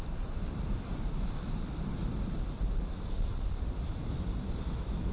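Wind buffeting the microphone, a steady low rumble over the wash of sea water.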